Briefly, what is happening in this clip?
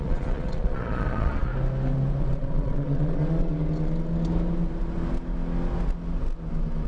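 Subaru BRZ's flat-four engine heard from inside the cabin at track speed.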